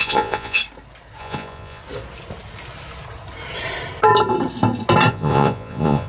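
Cast-iron Dutch oven lid, loaded with burning briquettes, clinking and clanking on the pot. Two sharp metallic clinks come about half a second in. A louder run of ringing clanks and scrapes follows around four and a half to five and a half seconds in, as the lid is set down on the pot and the coals are pushed about on top.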